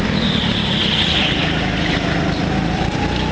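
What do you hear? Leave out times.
Go-kart engines racing on a tight indoor track.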